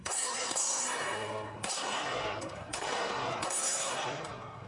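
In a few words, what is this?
pistol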